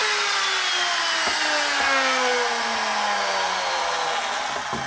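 Electric wood router switched off after a test pass through a plywood template, its motor spinning down: a whine falling steadily in pitch over about five seconds as it fades, with a few light knocks near the end.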